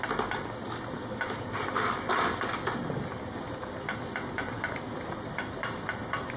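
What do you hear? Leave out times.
A mother cat and her kitten lapping food from a small saucer with a spoon in it.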